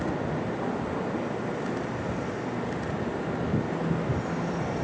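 Vintage 1917 Lo-V subway train running on an elevated track as it approaches, a steady noise of the train in motion.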